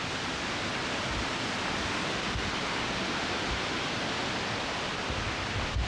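Steady rush of falling water from a brook and its waterfalls, an even hiss with no change, with a few soft low thumps from walking.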